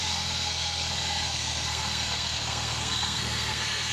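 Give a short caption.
Tractor engine running steadily, driving a circular saw bench as a log is fed through it.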